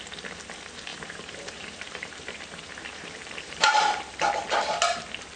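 Battered bread pakora deep-frying in hot oil in a small kadhai: a steady crackle of fine pops and sizzle. Around three and a half seconds in, a metal slotted spoon scrapes against the pan three times, louder than the frying.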